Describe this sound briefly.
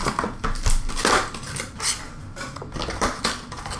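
Hockey card pack wrappers being torn open and crumpled, an irregular crinkling and crackling.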